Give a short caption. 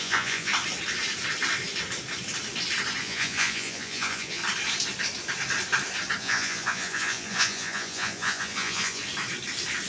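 Steady rain, with water splashing and running and many separate drop hits close by.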